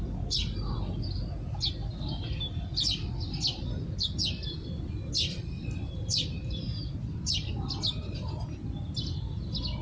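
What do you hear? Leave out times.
Many small birds chirping in quick, short, high notes, scattered and overlapping throughout, over a steady high-pitched insect drone and a low background rumble.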